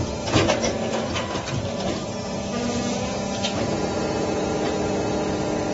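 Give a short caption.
Plastic injection molding machine running with a steady hum of several tones.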